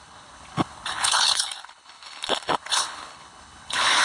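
Handling noise from a leather glove fitted with metal finger blades being moved about: a short scraping rustle ending in a sharp click about one and a half seconds in, and another brief rustle near three seconds.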